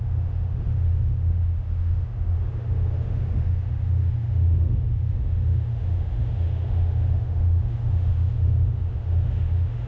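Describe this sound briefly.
Strong gusty wind buffeting a camera microphone: a loud, unsteady low rumble.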